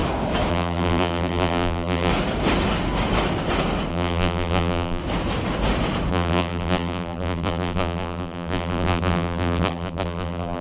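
Work train flatcars rolling past on elevated subway track, with a steady rumble and many sharp wheel clicks over the rail joints.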